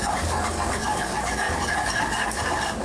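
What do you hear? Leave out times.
Whisk stirring broth into a hot butter-and-flour roux in a pan, with a light sizzle, as the gravy thickens.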